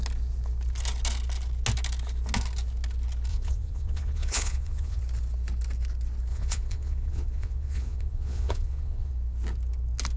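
Metal prying tool working between a laptop's plastic screen bezel and the LCD panel, cutting the adhesive tape: scattered sharp clicks and snaps, the loudest about four and a half seconds in, over a steady low hum.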